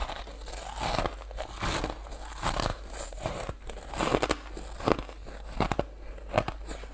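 Porous purple ice being bitten and chewed close to a lapel microphone: a run of irregular, crisp crunches and crackles as it breaks between the teeth.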